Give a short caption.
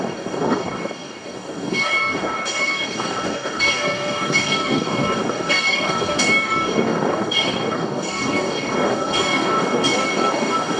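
Willamette #2, a geared Shay-type steam locomotive, working past with a noisy rush of exhaust and steam while a bell rings in steady strokes.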